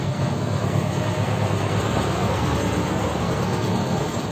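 An engine running steadily: a low, even rumble under a wide noisy hiss.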